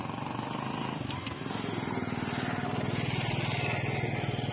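Water buffalo's low, rough groan, swelling up about two seconds in and fading away near the end.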